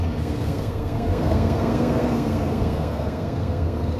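Scania OmniDekka double-decker bus on the move, heard from inside on the upper deck: a steady low engine drone mixed with road and body noise, the engine note shifting slightly up and down.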